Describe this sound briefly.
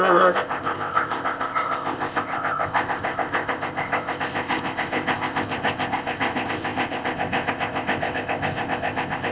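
Ex-Canadian National 2-6-0 mogul steam locomotive No. 89 working a freight train, its exhaust chuffing in a fast, even beat that slowly fades.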